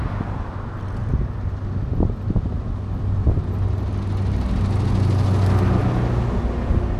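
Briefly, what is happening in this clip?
Wind buffeting a moving camera's microphone over road noise.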